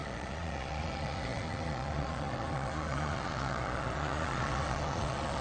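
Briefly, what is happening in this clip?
Tractor pulling a LEON vertical-beater manure spreader while it spreads manure: a steady mechanical drone of the engine and the spreader's beaters.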